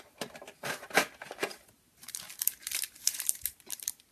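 Cellophane shrink-wrap on two card decks crinkling and clicking as the decks are lifted out of a plastic box insert and handled: irregular short crackles, in two clusters with a lull between.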